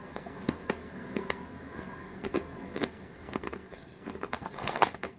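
Someone chewing a crunchy Korean sweet-potato-shaped snack: light, irregular crunches, coming thicker near the end.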